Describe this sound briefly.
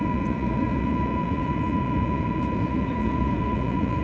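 Airbus A320neo's turbofan engines in flight, heard inside the cabin from a window seat over the wing: a steady low rumble with an unchanging high whine of several tones, strongest near 1 kHz.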